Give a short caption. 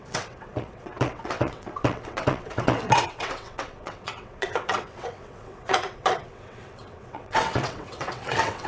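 Irregular metal clanks and rattles from a small motorcycle frame on a lift as it is levered with a long steel pipe to straighten it. The knocks come in several bunches.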